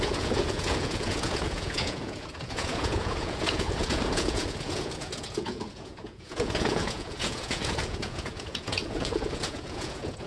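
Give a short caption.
Racing pigeons cooing, against a steady background hiss, with a few short clicks scattered through.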